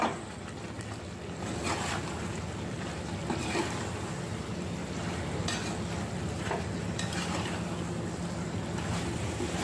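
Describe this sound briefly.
Fried jackfruit pieces sizzling in spiced oil in a wok as a spatula stirs them into masala cooked until the oil separates.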